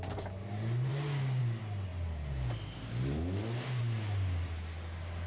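2003 Toyota Ist's VVT-i four-cylinder engine being revved twice, the revs climbing and falling back each time, then settling to a steady idle near the end.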